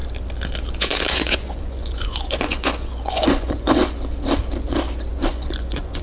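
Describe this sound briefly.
Close-miked biting and chewing of crisp, puffed homemade prawn crackers: a run of sharp crunches.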